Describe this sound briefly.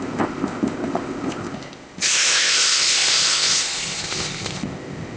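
Hot ghee and fried walnuts poured from a frying pan onto cold yogurt, sizzling hard as the fat hits.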